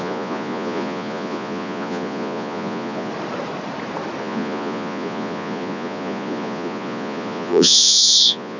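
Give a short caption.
Shallow river water running over stones and a concrete-lined channel: a steady wash of flowing water with scattered small ticks.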